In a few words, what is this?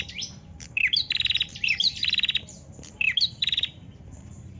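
tailorbird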